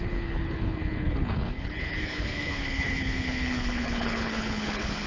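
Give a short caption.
Motorcycle engine at high revs.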